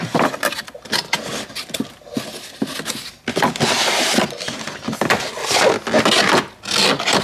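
Cardboard packaging handled: a box slid out of its sleeve and opened, with irregular rubbing, scraping and rustling and a few short knocks, including a longer sliding scrape about three and a half seconds in.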